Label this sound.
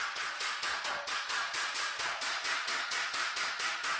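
hammering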